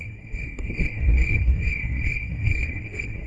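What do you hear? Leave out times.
Cricket-like chirping.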